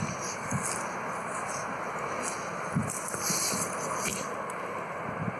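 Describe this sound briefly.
Playback of an outdoor field recording: a steady hiss of wind and road noise that starts suddenly, with a few soft thuds. This is the noise-reduced copy of the audio.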